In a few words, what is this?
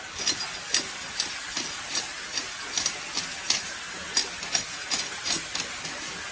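machete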